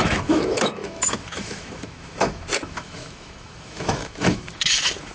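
A key working the door lock of a 1990 Honda Prelude, then sharp clicks and knocks from the door latch and the door opening. Near the end comes a few more knocks and a short rattling clatter as a release lever on the floor by the driver's seat is pulled.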